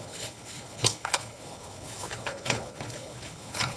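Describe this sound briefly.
Metal clamps clinking and knocking against wood and each other as they are set on a glued joint and their screws tightened: a scattered series of sharp clicks and knocks.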